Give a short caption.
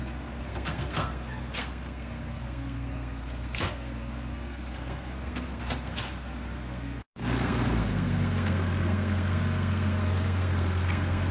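Diesel engine of a CAT E120B hydraulic excavator running steadily while it digs and loads soil, with occasional sharp knocks.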